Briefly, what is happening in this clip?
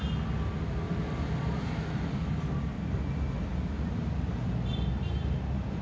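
Steady low rumble of background road traffic, with a few faint clicks.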